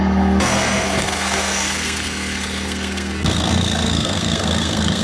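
A cordless reciprocating saw (Ryobi) cutting through the fiberglass deck, with a steady high whine over a rapid buzzing, from about three seconds in. It is cutting an opening for a hatch over a hole in the hull. Before that there is a steady low hum.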